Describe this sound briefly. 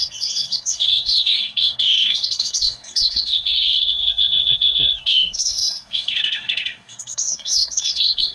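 Male canary singing: long phrases of rapid trills and rolling warbles.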